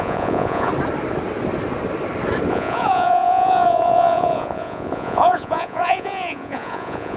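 Wind and water rushing past the microphone on a banana boat towed at speed over choppy sea. About two and a half seconds in, a rider lets out a long, held whoop, followed by shorter yells.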